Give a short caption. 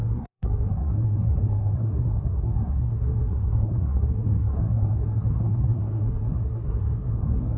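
Steady low rumble of road and engine noise inside a moving car's cabin.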